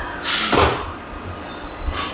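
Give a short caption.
Electric commuter train at a station platform.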